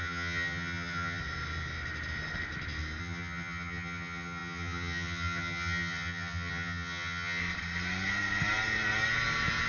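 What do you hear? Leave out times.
Snowmobile engine running under way on the trail.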